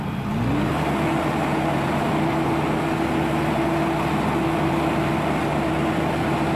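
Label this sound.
diesel engine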